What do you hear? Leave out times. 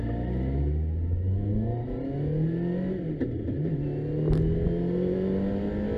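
Campagna T-Rex three-wheeler's BMW inline-six engine revved up and down hard while the car spins in a burnout, rear tyre squealing.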